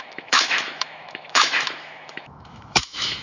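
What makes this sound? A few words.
suppressed rifle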